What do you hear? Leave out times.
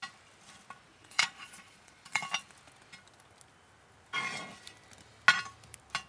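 Charcoal briquettes and a metal lid lifter clinking and scraping on a cast-iron Dutch oven lid as the coals are cleared off: several sharp clinks and a few short scrapes.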